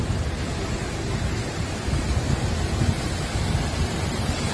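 Heavy rain pouring and floodwater running through a flooded street: a steady, even hiss.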